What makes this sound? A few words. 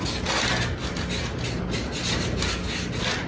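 rubbing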